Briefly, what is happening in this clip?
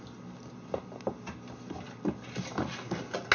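Kittens playing: scattered quick taps, scrabbles and thumps of paws and bodies on a wooden floor and cardboard boxes.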